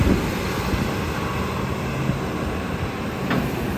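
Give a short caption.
Hitachi ZX350LC-6 excavator's Isuzu diesel engine running steadily while the boom and bucket are worked hydraulically, with a few short knocks along the way.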